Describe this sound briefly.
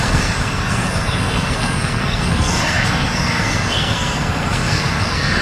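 Outdoor background noise: a steady low rumble with a few faint, high chirps and whistles from birds or other animals.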